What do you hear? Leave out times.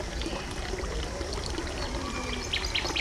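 Small birds chirping.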